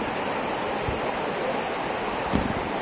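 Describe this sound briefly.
Waterfall rushing steadily: an even, unbroken hiss of falling water.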